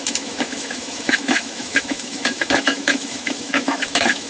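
Wooden spoon stirring tomato-pepper paste into diced beef, onions and peppers in a stone-coated frying pan, with irregular knocks and scrapes against the pan over a faint sizzle.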